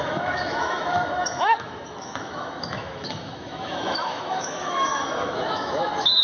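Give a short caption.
Indoor basketball game in a gym: spectators and players calling out over a basketball bouncing on the hardwood court.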